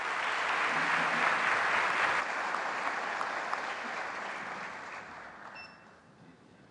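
Audience applauding, building briefly and then dying away about five and a half seconds in.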